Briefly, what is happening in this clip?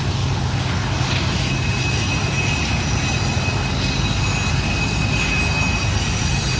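Double-stack container cars of a BNSF freight train rolling past: a steady rumble of steel wheels on rail.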